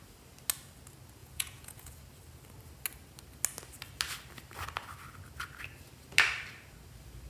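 Hands handling a small strawberry-shaped plastic container and pulling off its lid: a series of separate light plastic clicks and taps, the loudest a sharper click with a brief scrape near the end, over a faint low hum.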